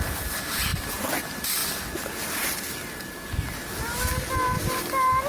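Soft low thumps of snow being patted and swept off a car by hand. A brief, faint, high-pitched vocal sound comes about four seconds in.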